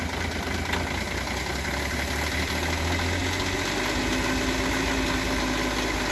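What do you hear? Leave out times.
Kioti CS2510 compact tractor's three-cylinder diesel cold-starting after three months unused.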